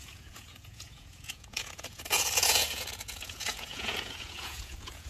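Stiff pineapple leaves rustling and scraping as a pineapple is cut from its stalk and pulled free of the plant. There are scattered small clicks, and a louder rasping burst comes about two and a half seconds in.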